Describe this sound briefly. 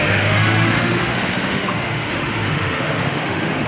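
Highway traffic passing: cars and trucks going by in a steady stream of road noise.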